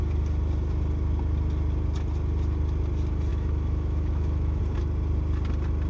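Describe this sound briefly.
A steady low engine drone heard from inside a semi-truck cab, with a constant hum, from an idling engine. A few faint knocks come as things are handled.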